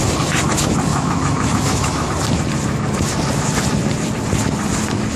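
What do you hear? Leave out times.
A concrete truck's diesel engine running steadily, heard under heavy rubbing, handling and wind noise on a covered microphone.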